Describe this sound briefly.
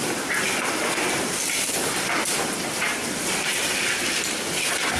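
Soft swishes and rustles of a person swinging a fiber-optic light whip and moving about.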